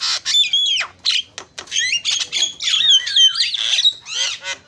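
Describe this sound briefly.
Javan mynas calling loudly and without let-up in a rapid, varied run of harsh squawks, chatters and whistled gliding notes, with only brief pauses.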